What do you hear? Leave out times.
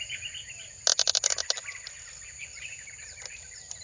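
Birds chirping over a steady high-pitched insect drone.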